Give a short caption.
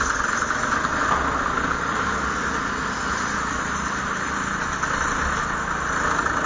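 Go-kart running at racing speed, its motor droning steadily.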